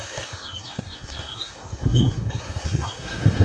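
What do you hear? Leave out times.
Outdoor ambience: birds making short, repeated chirps, with gusts of wind buffeting the microphone.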